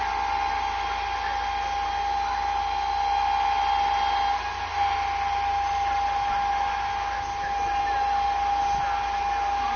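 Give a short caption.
Roofing truck's hydraulic boom system running, a steady high whine that holds one pitch.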